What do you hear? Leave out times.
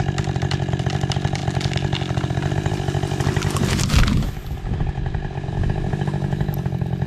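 Husqvarna 550 XP Mark II 50cc two-stroke chainsaw running steadily.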